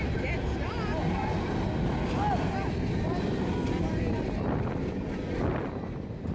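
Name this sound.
freight train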